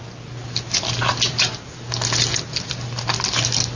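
Borax-activated glitter glue slime squished and kneaded in the hands: faint sticky clicking and crackling in three short bouts.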